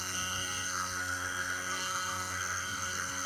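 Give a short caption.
Small electric toy motor spinning a cutter disc, a steady high-pitched whir.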